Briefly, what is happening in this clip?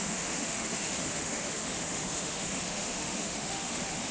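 Muddy floodwater rushing over the spillway weir of an overflowing irrigation tank, a steady, unbroken rush of turbulent water.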